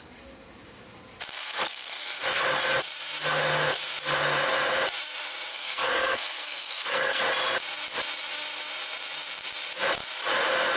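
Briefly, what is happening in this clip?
A wire-feed (MIG) welder laying short welds on steel, heard as a series of separate crackling bursts.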